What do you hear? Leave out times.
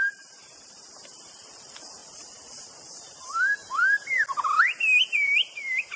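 White-rumped shama singing.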